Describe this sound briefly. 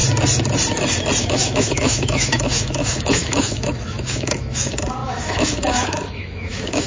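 Wet fingers rubbing and scrubbing a soapy watch case: a dense run of small scrapes, squelches and clicks.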